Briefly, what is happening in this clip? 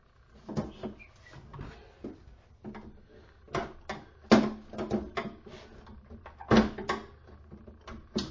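Hand tools knocking and clicking against the metal housing and parts of an emergency lighting unit being taken apart: irregular sharp knocks and clatter, a few much louder than the rest.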